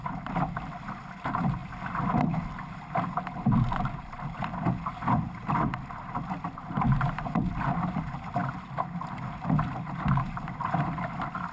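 Six-person outrigger canoe under way: water rushing past the hull and ama and splashing in a rough rhythm with the paddle strokes, with a few sharp slaps and some wind on the microphone.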